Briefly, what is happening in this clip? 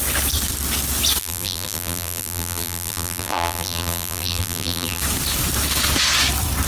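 Pile of burning straw crackling with scattered small clicks, over a steady low hum, with a few faint bird chirps.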